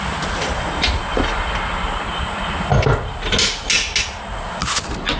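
A few short, sharp knocks and clunks from objects being handled and set down, starting about two and a half seconds in, over a faint steady low hum.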